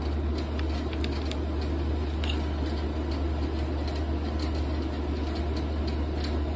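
Handling noise from a 12 V tire-inflator air compressor and its coiled power cord being turned over in the hands: a soft rustle with a few small plastic clicks, over a steady low hum.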